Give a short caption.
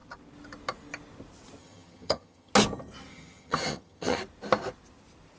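Centre punch snapping into small marked indents on a steel chuck backplate.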